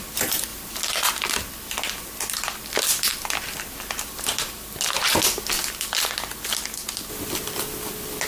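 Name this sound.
plastic wrapper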